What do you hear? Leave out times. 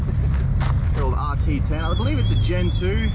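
A car engine idling steadily close by, a deep even rumble, with people talking in the background.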